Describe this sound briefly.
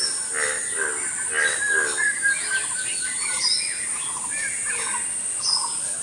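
Forest bird chorus: several birds calling and singing at once.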